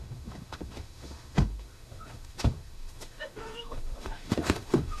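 Car doors knocking and thumping several times, most of it near the end, with a couple of short voice sounds over a low rumble.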